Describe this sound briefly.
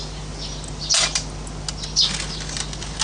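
Scattered sharp ticks over a low hum.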